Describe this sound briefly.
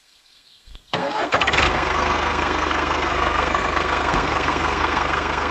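A few small clicks.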